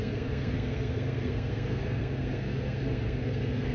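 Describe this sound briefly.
Road cold-milling machine with a 1 m drum at work.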